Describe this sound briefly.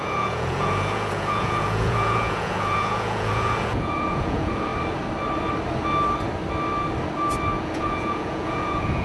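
Reverse warning alarm of heavy vehicles working a ship's loading ramp, beeping steadily and evenly.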